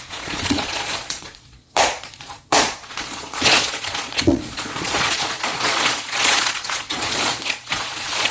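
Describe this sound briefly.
Plastic poly mailer bag crinkling and rustling as hands squeeze, pull and tear it open.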